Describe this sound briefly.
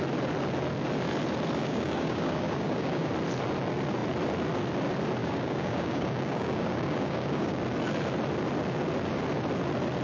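Airliner cabin noise at cruise: a steady, loud rush of jet engine and airflow noise with a low hum underneath.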